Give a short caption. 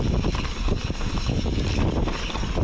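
Steady rumble of wind buffeting the microphone of a camera on a mountain bike riding down a dirt trail, mixed with the rush of the tyres over the ground.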